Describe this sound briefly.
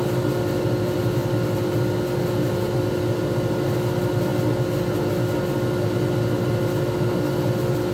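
Small lathe running steadily with a pen blank spinning between centres, giving a constant motor whine over a low hum.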